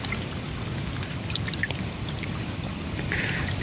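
A hand working in shallow creek water to lift a stone arrowhead off the bed: quiet water sloshing and trickling around the hand, with a few faint ticks and a slightly louder moment a little before the middle.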